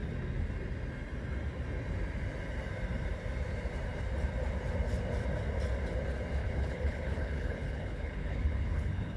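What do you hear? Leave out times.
Container wagons of a long freight train rolling past at close range: a steady low rumble of steel wheels on rail, with a steady high-pitched whine held over it and a few faint clicks.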